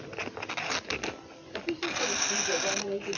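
Clockwork motor of a wind-up Capsule Plarail toy engine running while the engine is stuck in place on a plastic turntable, shaking slightly instead of moving. The sound is faint and uneven, cutting out briefly several times.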